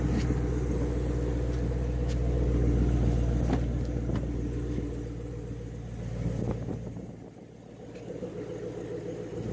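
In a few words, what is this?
car engine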